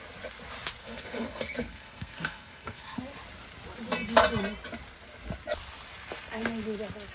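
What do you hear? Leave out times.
Noodles sizzling in a metal wok over a wood fire as water is poured in, with a metal ladle stirring and scraping the pan. Sharp knocks of the ladle against the wok now and then.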